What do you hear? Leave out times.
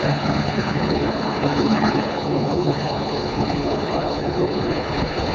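A de Havilland Canada Otter floatplane's engine and propeller running steadily while it taxis away across the water on its floats.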